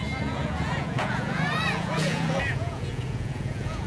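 A street crowd talking and calling out, several voices at once, over a steady low rumble.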